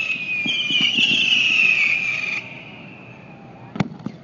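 Whistling fireworks: a loud, high whistle that slowly falls in pitch and cuts off abruptly about two and a half seconds in, with faint pops underneath. About four seconds in comes a sharp firework bang, and a smaller one just after.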